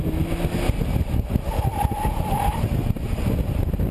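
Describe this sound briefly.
Car launching hard from a standing start.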